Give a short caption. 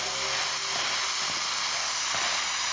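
Mikado-type steam locomotive pulling away.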